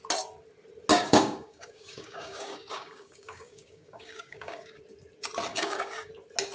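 Metal cookware and utensils clinking and knocking: two sharp knocks close together about half a second in, then lighter clinks and scraping, with a few more knocks near the end. A faint steady hum sits underneath.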